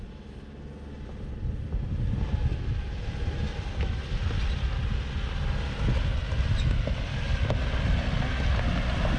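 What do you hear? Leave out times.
A motor vehicle on the move.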